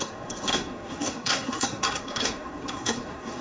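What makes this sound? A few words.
drive sled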